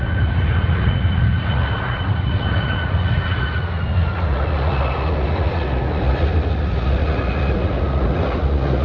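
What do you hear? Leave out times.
Boeing 757 jet engines on landing approach.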